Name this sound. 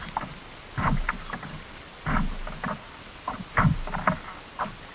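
waves on kayak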